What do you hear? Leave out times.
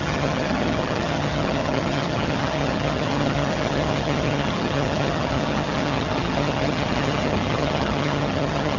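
John Deere riding lawn tractor's engine running steadily at a constant speed while mowing, with the cutting deck and grass collector running.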